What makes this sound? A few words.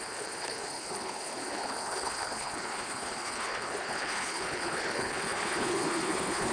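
insect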